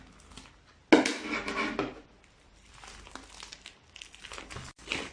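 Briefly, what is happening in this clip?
Hands squeezing and kneading crunchy slime mixed with small beads: a dense run of crackles and clicks.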